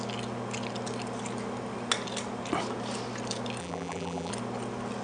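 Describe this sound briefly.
Lock pick and tension wrench working the pin stack of a brass Brinks padlock fitted with spool security pins, single-pin picking: faint, irregular small metallic clicks and scrapes, a few louder clicks among them, over a steady low hum.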